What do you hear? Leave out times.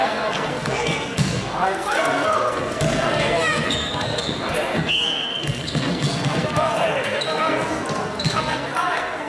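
An indoor youth football game in an echoing sports hall: players' voices calling and shouting, with the knocks of the ball being kicked and bouncing on the wooden floor.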